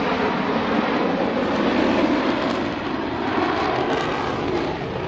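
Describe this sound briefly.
Jet roar from an F-22 Raptor's twin Pratt & Whitney F119 afterburning turbofans as the fighter maneuvers overhead.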